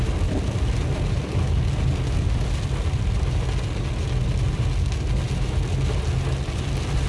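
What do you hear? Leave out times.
A vehicle driven fast over a rough dirt track, its engine running as a steady low hum under heavy rumbling wind and road noise on the microphone.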